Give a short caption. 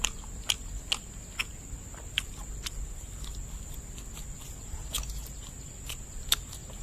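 Close-miked chewing of martabak.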